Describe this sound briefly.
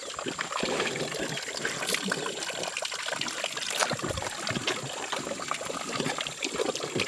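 Gir cow drinking whey from a hand-held plastic bucket, with irregular slurping and splashing gulps.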